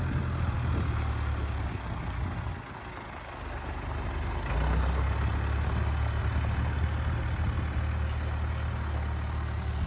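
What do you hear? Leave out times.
International Harvester 574 tractor's four-cylinder diesel engine running steadily as the tractor drives and works its front loader.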